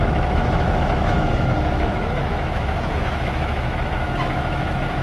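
Ready-mix concrete mixer truck running steadily while it discharges concrete down its chute: an even engine rumble with a faint steady whine.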